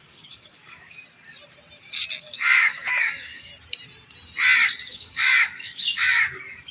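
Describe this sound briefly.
Crows cawing in short runs of two to four harsh calls, again and again.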